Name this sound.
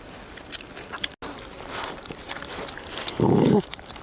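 dog eating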